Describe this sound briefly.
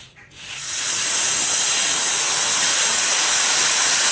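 Compressed air hissing out of leaks in a Hypertherm Powermax 45 plasma cutter's air system as the supply is opened.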